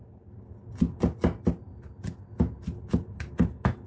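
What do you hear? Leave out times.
Chinese cleaver chopping garlic on a plastic cutting board: quick repeated strokes.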